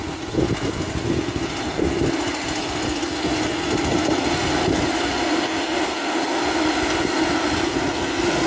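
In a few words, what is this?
truck engine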